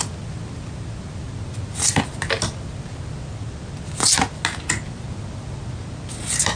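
Large oracle cards being slid off the front of a hand-held deck and tucked behind it one at a time: three soft card swishes, each with a small tap or two, about two seconds apart.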